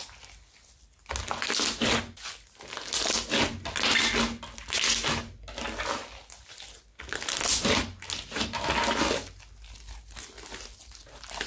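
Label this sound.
slime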